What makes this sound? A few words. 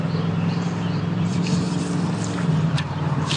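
engine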